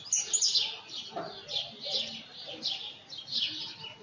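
Jilguero amarillo, a yellow finch, calling: a quick run of sharp, high, falling notes in the first second, the loudest part, then a steady series of chirps about two a second.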